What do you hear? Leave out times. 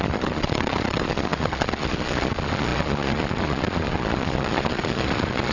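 Yamaha YZF-R125's 125 cc single-cylinder four-stroke engine running steadily under way, with heavy wind rush on the microphone.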